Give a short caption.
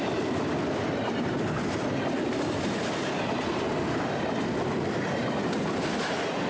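Double-stack intermodal freight train rolling past close by: the steady, loud noise of the container well cars running over the rails, with occasional wheel clicks.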